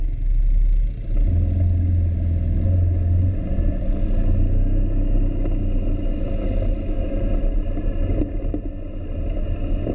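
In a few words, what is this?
ATV engine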